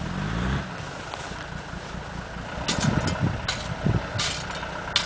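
Land Rover Defender engine running while stuck in deep snow, rising briefly about half a second in and again a few seconds later. Four or five short sharp scrapes of a shovel digging snow beside it.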